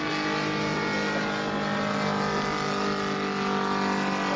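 Engine of a large radio-controlled Salmson 2A2 scale biplane, running steadily in flight. Its pitch shifts slightly around the middle.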